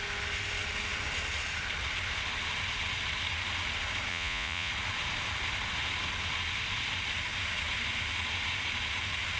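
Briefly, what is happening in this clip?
Sport motorcycle at highway speed: heavy wind rush and low rumble on the microphone.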